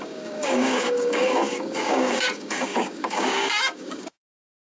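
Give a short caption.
Cordless drill whirring in short stop-start runs under a shed's raised floor.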